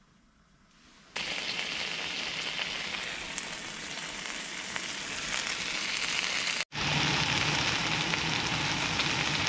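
Rump steaks sizzling in a frying pan, a steady hiss starting about a second in. It drops out for an instant near seven seconds, then carries on as the steak fries with mushrooms.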